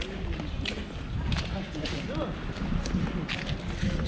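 Footsteps on pavement while walking, a few separate sharp steps over a low outdoor rumble, with faint voices of people nearby.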